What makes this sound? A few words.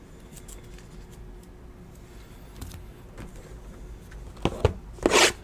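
card pack wrapper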